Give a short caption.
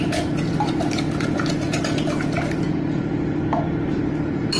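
Runny far breton batter poured from a glass mixing bowl into a glass baking dish.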